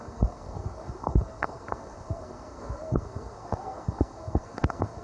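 Irregular low thumps and knocks on a phone's microphone, several a second apart, over a steady faint wash of rain and flowing floodwater.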